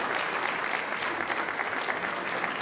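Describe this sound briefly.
Audience applause.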